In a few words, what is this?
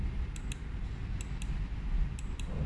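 computer mouse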